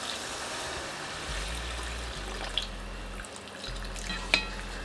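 Tamarind water being poured into a kadai of hot tomato-chilli masala, which sizzles with a steady frying hiss. A wooden spoon stirs, with one sharp knock about four and a half seconds in.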